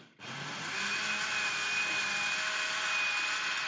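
Countertop blender switched on for a brief burst, stopping for a moment, then running steadily with a high whine over its motor noise as it blends a milky drink in its glass jug.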